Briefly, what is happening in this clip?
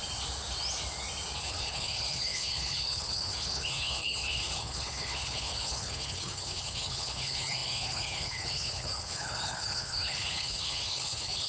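Outdoor insect chorus, a steady high trill, with frequent short high chirping calls scattered over it and a steady low rumble underneath.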